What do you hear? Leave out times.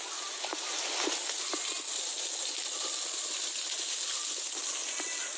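Water spray hissing steadily as it showers down onto an elephant's back and head, with scattered drips and light splashes.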